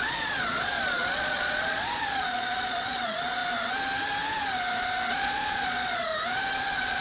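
FPV quadcopter's brushless motors and propellers whining loudly, heard from the onboard camera, the pitch wavering up and down as the throttle changes.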